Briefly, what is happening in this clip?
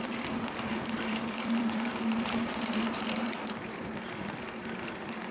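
Riding noise from a bicycle on an asphalt cycle path: rolling tyres and wind on the bike-mounted microphone, with scattered light clicks and rattles.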